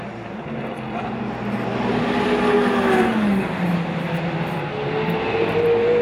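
Race car engines running out on the circuit: one engine's pitch drops as it goes by about three seconds in, and another climbs steadily near the end as it accelerates.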